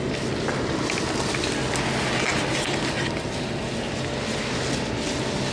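Boat engine running steadily with a low, even hum, with a few brief knocks and clicks on board.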